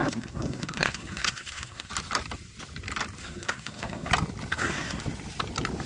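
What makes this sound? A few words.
sprayer tank lid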